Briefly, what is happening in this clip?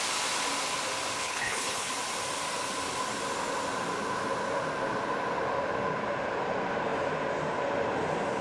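Osaka Metro 80 series linear-motor subway train with a Hitachi IGBT-VVVF inverter pulling into an underground station: a rushing rumble as it comes in, with the inverter's whine gliding in pitch as it brakes.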